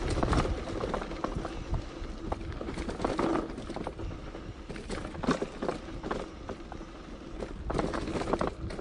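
Bicycle rattling and clattering over a rough surface, an uneven run of clicks and knocks, with wind rumbling on the microphone at the start.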